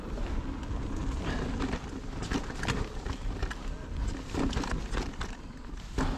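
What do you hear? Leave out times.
Electric mountain bike riding fast down a dusty singletrail: wind rushes over the microphone and the tyres crunch over loose ground. The bike's frame, chain and suspension rattle and knock irregularly over the bumps.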